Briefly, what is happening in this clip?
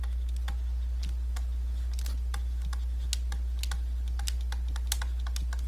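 Pen stylus tapping and dragging on a tablet screen while handwriting: a scatter of light, irregular clicks, over a steady low electrical hum.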